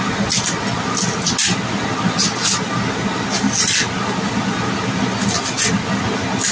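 Green plantain being peeled by hand: the stiff skin scraping and tearing away from the flesh in short, irregular scratchy rasps, the sharpest a little under one and a half seconds in.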